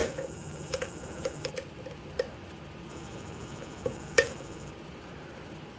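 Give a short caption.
Sharp, irregular clicks of a hook pick and tension wrench working the pin stack of an Ilco brass lock cylinder fitted with spool pins, as pins set and drop under the pick. About ten clicks.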